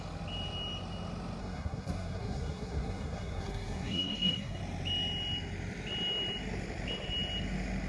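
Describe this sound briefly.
Kubota SVL90 compact track loader's four-cylinder diesel engine running.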